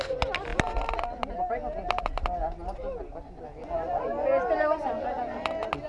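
People talking nearby, several voices in conversation, with a few sharp clicks in the first half.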